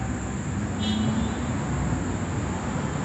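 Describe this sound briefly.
Steady low rumbling background noise.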